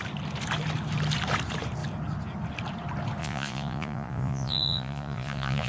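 Steady low rumble of wind on the microphone, with scattered small clicks and rustles from reeling in and handling the rod and landing net, and a brief high squeak about four and a half seconds in.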